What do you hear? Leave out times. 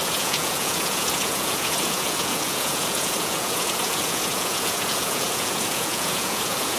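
Steady rain falling on leafy foliage: an even hiss with a fine patter of drops striking leaves, with no let-up or thunder.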